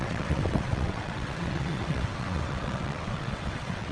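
Steady low rumble of motor vehicles running.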